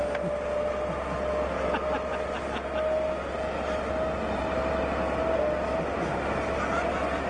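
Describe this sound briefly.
Caterpillar D8 crawler dozer's diesel engine working under load and its steel tracks clanking as it drags a crushed pickup truck on its rear ripper. A steady whine runs through the noise, drops.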